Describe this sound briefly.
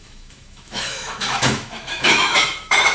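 A spatula scraping and knocking in a wok as stir-fried rice-vermicelli noodles are dished up. It comes as a few separate scrapes and clatters.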